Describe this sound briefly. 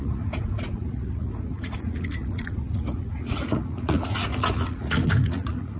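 Close-up handling of a toy car's cardboard packaging.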